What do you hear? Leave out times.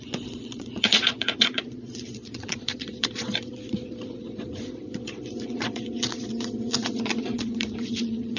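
Paper rustling and pen-on-paper writing as loose planner inserts are handled, with scattered light clicks and taps.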